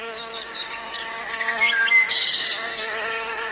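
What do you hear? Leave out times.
A buzzing insect such as a fly.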